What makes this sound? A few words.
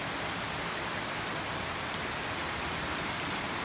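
rain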